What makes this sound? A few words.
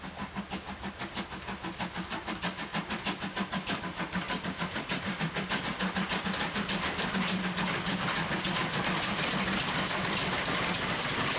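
steam train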